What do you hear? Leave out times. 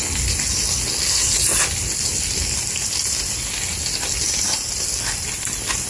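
Meat sizzling in a pan over a small fire-pit stove, with scattered small crackles and pops.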